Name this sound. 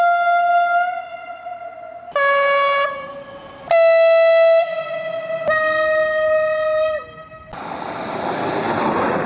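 train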